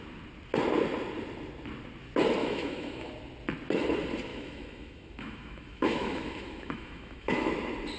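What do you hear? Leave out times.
Tennis rally.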